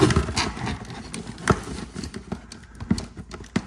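Plastic RC toy car and its cardboard packaging being handled while a twist tie is worked loose: a run of irregular clicks and knocks.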